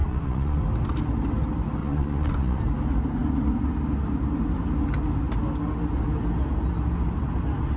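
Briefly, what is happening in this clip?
Airliner cabin noise inside an Airbus A220-100 during the landing rollout: a steady low rumble of the engines and the wheels rolling on the runway as the aircraft slows, with a few faint clicks.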